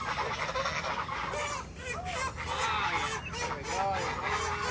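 A backyard flock of waterfowl and chickens calling: many short, repeated honking calls over a busy layer of higher chirping and clucking.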